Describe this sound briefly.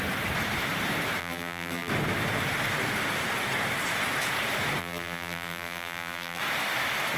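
Steady rain falling at night: an even hiss with a few faint drip taps.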